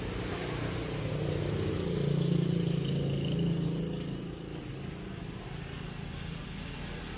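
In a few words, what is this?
motorcycle engine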